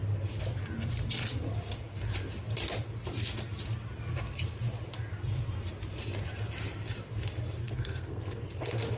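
Scissors snipping through a small folded paper packet, followed by paper crinkling and rustling as it is unfolded by hand, with a few sharper snips and crackles, the loudest near the end. A steady low hum runs underneath.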